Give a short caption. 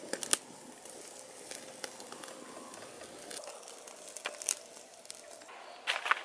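Small wood fire crackling, with scattered sharp pops.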